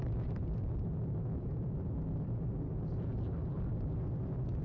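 Loud, distorted rumble of wind buffeting the microphone on a moving vehicle, overloading the recording.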